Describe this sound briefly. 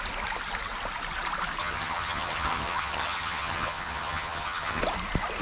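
Shallow beck flowing over a stony, pebbly bed: a steady rush of running water.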